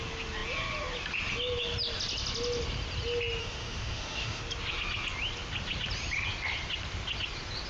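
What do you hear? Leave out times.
Mixed morning birdsong: several songbirds chirping and trilling over one another.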